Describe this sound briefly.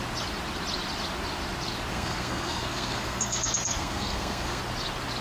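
Oil sizzling under a layered flatbread (sabaayad) frying in a nonstick pan: a steady soft hiss with fine crackling. Four brief high-pitched trills stand out over it, and they are the loudest sounds.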